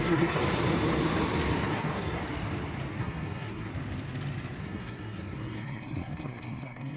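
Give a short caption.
A passenger train hauled by a CC 201 diesel-electric locomotive runs slowly alongside the platform with a steady rumble.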